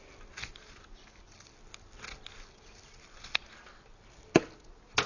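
Gloved hands rustling and digging in dry potting soil while pulling apart old succulents, with faint scrapes and crackles and two sharp snaps near the end.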